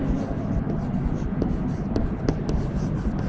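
Chalk writing on a chalkboard: short scratching strokes and a few sharp ticks as the letters go down, over a steady low background hum.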